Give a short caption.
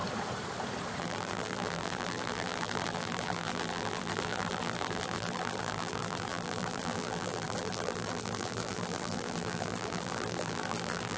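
A small mountain stream rushing and splashing over rocks in a little cascade.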